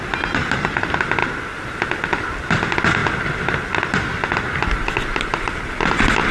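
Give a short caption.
Aerial fireworks shells bursting and crackling, a dense stream of sharp pops and cracks.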